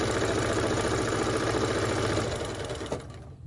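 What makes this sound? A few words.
sewing machine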